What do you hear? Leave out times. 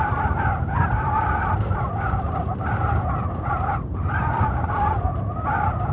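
Blizzard wind howling steadily, with a whistling pitch that wavers up and down over a low rumble of gusts.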